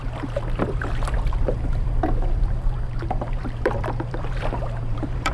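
Water lapping and splashing around kayaks at sea, with scattered short knocks and splashes, the sharpest about three and a half seconds in, over a steady low hum.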